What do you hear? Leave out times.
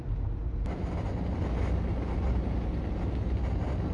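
Wind and road noise inside a 2007 Subaru Forester XT's cabin at 50 mph.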